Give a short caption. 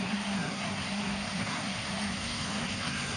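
Outdoor ambience: birds chirping in many short calls over a steady low mechanical hum.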